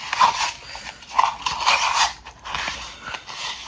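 Sugar-based lip scrub being stirred in a small plastic tub: gritty scraping and crunching in repeated strokes, with one louder scrape about one and a half seconds in.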